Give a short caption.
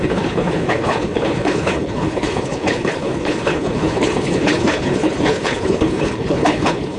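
Steam tram train running on the rails, its wheels clicking over the rail joints.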